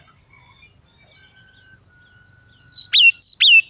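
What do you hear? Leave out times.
Yellow-cheeked tit singing.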